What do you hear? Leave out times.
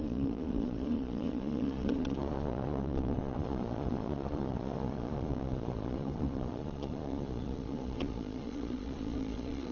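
Steady road rumble and wind noise from riding on the road, over a steady low hum.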